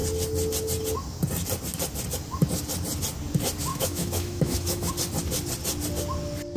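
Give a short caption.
Round hand-held grinding stone rubbed back and forth on a flat stone slab, crushing whole spice seeds: a rhythmic gritty scraping.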